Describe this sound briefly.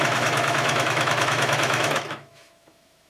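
Baby Lock coverstitch machine sewing at speed, a fast, even run of stitches, as it sews the last of a binding strip.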